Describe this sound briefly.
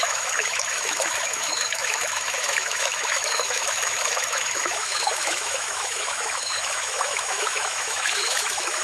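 Shallow stream water trickling steadily.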